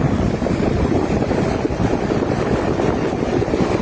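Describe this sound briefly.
Boat engine running steadily with the rush of water and wind, heard from aboard a small boat under way.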